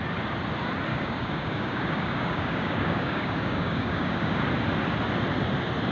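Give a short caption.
Heavy ocean surf: big waves breaking and washing up the beach in a steady, loud rush of noise.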